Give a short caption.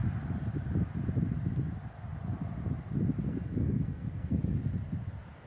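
Wind buffeting the microphone in gusts.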